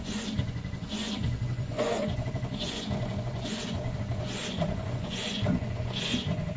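Prusa 3D printer running its mesh bed-levelling calibration: the stepper motors whir in short moves about twice a second as the print head steps between probe points, over a steady machine hum.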